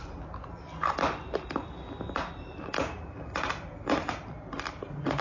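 Shale being bitten and chewed, crunching in the mouth: one sharp crack about a quarter of half a second in, the loudest, then about ten separate crunches spread over the rest.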